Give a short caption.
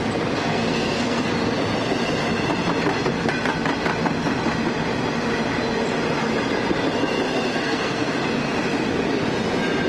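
Empty intermodal well cars of a long freight train rolling steadily past, their wheels running over the rails.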